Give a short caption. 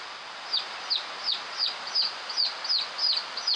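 Recorded chick calls played by a predator-lure sound device.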